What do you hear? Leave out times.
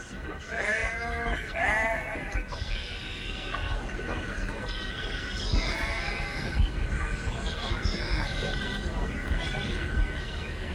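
A flock of sheep bleating: separate calls with pauses between them.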